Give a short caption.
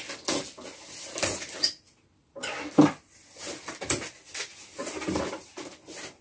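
Cardboard box being opened by hand: irregular rustling and scraping of the flaps.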